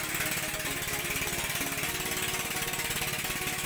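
Outrigger fishing boat's small engine running steadily under way, a fast, even chugging.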